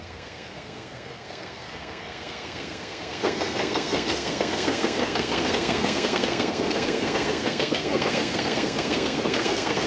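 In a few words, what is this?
freight train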